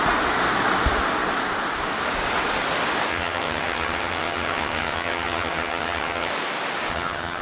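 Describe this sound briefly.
Fast-flowing small river rushing over rocks: a steady hiss of white water.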